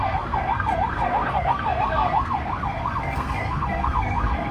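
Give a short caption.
Police escort sirens sounding a fast yelp.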